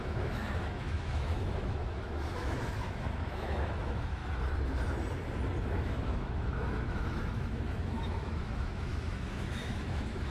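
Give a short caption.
Covered grain hopper cars of a Kansas City Southern freight train rolling slowly past at close range as it creeps up a grade: a steady heavy rumble of steel wheels on rail, with intermittent clicks as the wheels pass over the rail joints.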